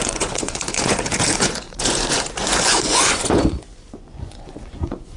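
Thin plastic packaging bag crinkling and tearing as it is opened by hand, busiest for the first three seconds or so, then quieter with a few small clicks.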